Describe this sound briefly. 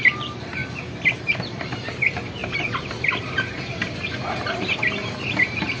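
A flock of month-old Rhode Island Red and Black Australorp chicks peeping.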